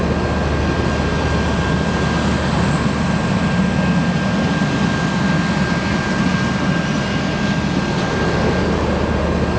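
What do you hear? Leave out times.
Passenger cars of a steam excursion train rolling past on the track, giving a steady rumble with a thin, steady high whine over it.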